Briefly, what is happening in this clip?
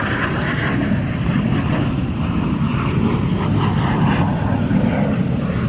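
Jet noise from a Lockheed T-33 Shooting Star's single turbojet engine as it flies aerobatics overhead, a steady rushing sound that swells and fades with a slow sweeping, swishing tone as the jet passes.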